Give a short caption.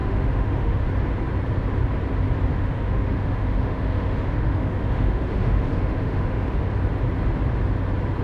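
A car driving, heard from inside the cabin: steady engine and tyre noise on a wet road, mostly low rumble with a faint steady hum.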